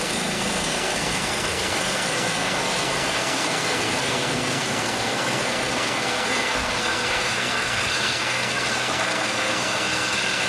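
Airbus EC135 T2+ helicopter climbing away overhead on take-off: loud, steady main-rotor and twin Turboméca Arrius 2B2 turboshaft noise, with a steady high whine over it.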